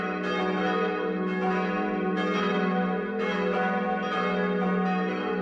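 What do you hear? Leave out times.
Full peal of four swinging church bells, cast in 1981 by Rudolf Perner and tuned F♯–G♯–B–D♯, all ringing at once. Their strokes overlap in a steady, unbroken ring over a deep hum.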